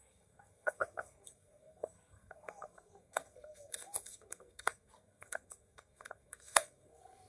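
Hands pressing and smoothing masking tape over a motorcycle cylinder head: irregular crinkles of the paper tape with scattered taps and clicks as the head is handled.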